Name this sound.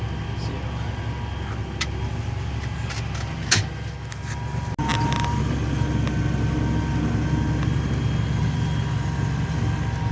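engine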